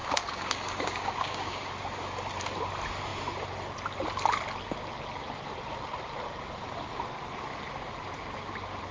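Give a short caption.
Shallow stream water running steadily over stones in a riffle.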